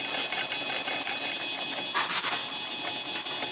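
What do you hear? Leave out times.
Belt-driven diamond-burr tool post grinder, run by a Black & Decker RTX rotary tool, lightly grinding the inside of a mini lathe's turning chuck jaws: a steady high whine with an even, rapid ticking.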